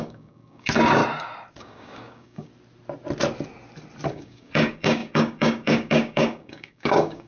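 Hammer tapping brass pins through a knife's steel tang and glued wooden handle scales to drive a tight pin home. A few separate taps and a longer, noisier sound about a second in, then a quick run of about seven blows, roughly four a second, and one last tap.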